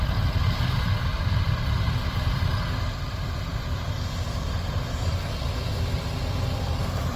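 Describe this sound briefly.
John Deere S680 combine running while harvesting corn: a steady diesel engine drone with the whir of its threshing machinery.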